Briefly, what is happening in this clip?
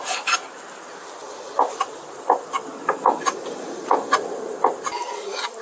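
Large chopping knife cutting beef tripe on a wooden cutting board.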